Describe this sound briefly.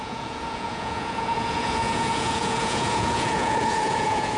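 A JR Freight EF210 electric locomotive approaches and passes at speed hauling a long container freight train.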